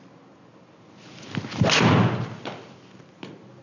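A golf iron swing, a forged Mizuno Pro 223, with a brief rising swish of the downswing and then one sharp strike on the ball about two seconds in, ringing briefly as it fades. The strike is a well-struck shot that flies dead straight.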